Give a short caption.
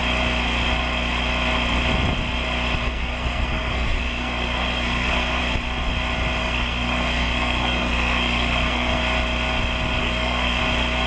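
Engine-driven pressure washer running steadily, with the water jet hissing against a rendered house wall.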